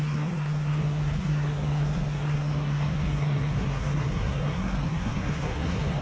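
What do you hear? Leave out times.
Honda CB300F's single-cylinder engine running at a steady cruise, holding a nearly constant note, with wind rushing over the microphone.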